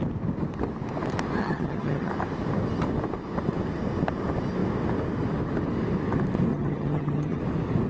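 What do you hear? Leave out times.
Strong wind buffeting the microphone over the rush of water past the hull of a fast-sailing trimaran, a loud, steady roar with small knocks running through it.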